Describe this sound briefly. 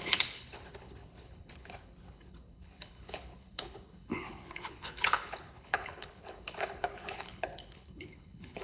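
Hands working a braided wiring loom and its plastic connectors into a tight space around a motorcycle's battery and fuse box: irregular rustling and scraping with small plastic clicks, in bursts with short pauses.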